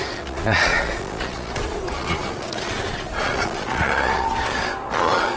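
A man laughing briefly about half a second in, then breathing hard and gasping: he is out of breath after running on a treadmill. A faint steady tone comes in about three and a half seconds in.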